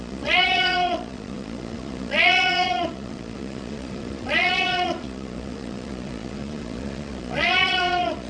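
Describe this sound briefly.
Domestic cat meowing repeatedly up at its owner.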